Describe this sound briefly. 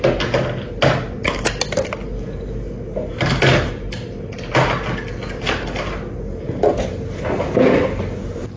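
Irregular knocks and clatters of things being handled and set down at a desk, about a dozen in all.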